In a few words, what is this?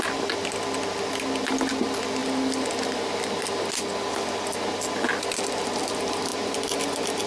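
screwdriver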